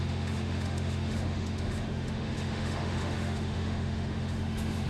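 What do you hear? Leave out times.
Fishing boat's engine running with a steady low hum that holds the same level.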